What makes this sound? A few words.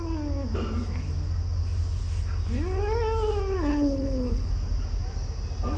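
cat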